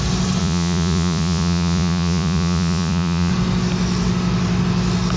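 Tow truck's engine idling steadily, a constant low hum.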